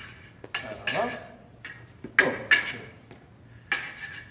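Fencing blades clashing, metal on metal: about seven sharp, ringing clinks at uneven intervals as blade meets blade in parries and attacks.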